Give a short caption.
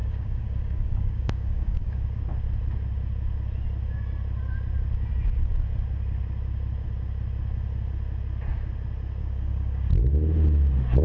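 Nissan 370Z's 3.7-litre V6 running through Z1 high-flow catalytic converters and an Invidia Gemini exhaust.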